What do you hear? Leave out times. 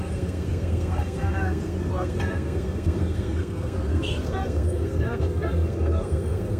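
Busy street ambience.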